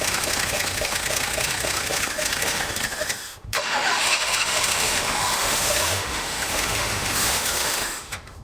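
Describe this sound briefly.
1968 Ford F-250's big-block V8 (a 352 or 360) being started for the first time after years sitting in a barn, running on a temporary fuel tank through its rebuilt carburetor.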